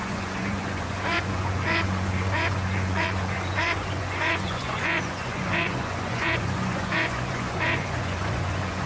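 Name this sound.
duck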